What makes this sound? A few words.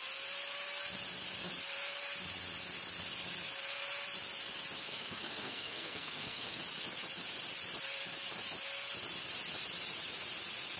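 angle grinder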